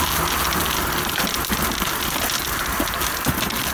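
Bicycle rolling fast downhill on rough asphalt: a steady low rumble with many short crackling ticks throughout.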